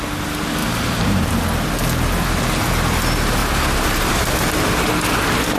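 Outdoor ambience fading in, dominated by a steady low engine hum, with a few sharp ticks in the second half.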